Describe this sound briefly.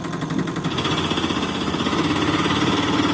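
Small engine sound laid over a toy auto rickshaw.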